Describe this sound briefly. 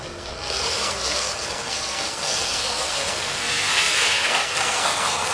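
Tri-ang Hornby Blue Pullman OO-gauge model train running on 50-year-old track: the motor's whir and the wheels rattling over the rails swell and fade as the train comes and goes.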